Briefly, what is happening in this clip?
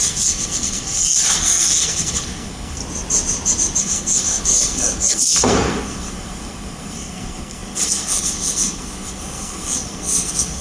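Pencil scratching on drawing paper on an easel board, in a run of short and longer strokes as a portrait's lines are drawn.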